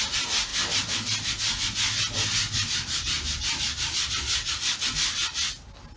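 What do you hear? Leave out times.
A wet board eraser, a magic-eraser-like sponge, scrubbing chalk paste off a silk-screen transfer in circular strokes.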